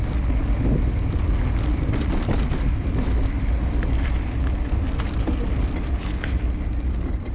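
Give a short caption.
Wind buffeting the microphone of a camera on a moving bike, with rattles and knocks from riding over a rough dirt track.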